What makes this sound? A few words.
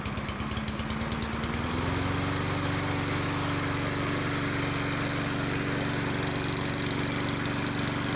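lawn mower engine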